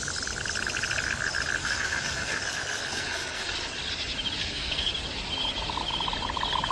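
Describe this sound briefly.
Nature ambience: a chorus of rapid, evenly pulsed trilling calls at several pitches overlapping over a steady hiss.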